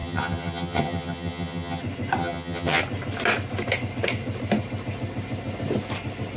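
Clear plastic tub tapped and knocked against a plastic mixing bowl to shake out cocoa powder: a few sharp clicks clustered about halfway through, over a steady low hum.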